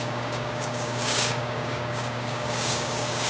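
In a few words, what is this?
wood rubbing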